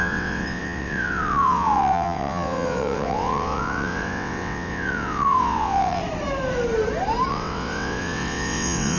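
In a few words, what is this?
ambulance siren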